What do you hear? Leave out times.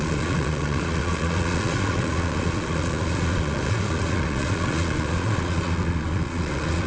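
Airbus A340-313's CFM56-5C turbofans spooling up: a steady jet whine over a deep rumble.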